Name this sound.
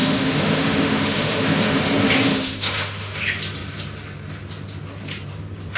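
shower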